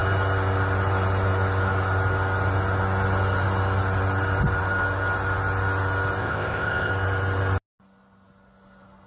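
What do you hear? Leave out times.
Maruyama backpack power fertilizer spreader (engine-driven blower) running steadily with a fan whine while blowing granular fertilizer over the paddy.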